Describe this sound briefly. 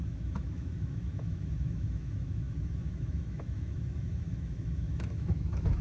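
Car idling, heard from inside the cabin: a steady low rumble.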